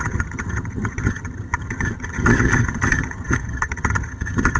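Dog-sled training kart rolling over rough, rutted dirt behind a running team of malamutes: a steady rumbling rattle of wheels and frame with scattered knocks, and wind buffeting the microphone.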